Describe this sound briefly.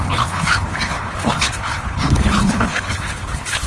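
Two collies playfighting: panting and short low growls, with paws scuffling on gravel and dry leaves.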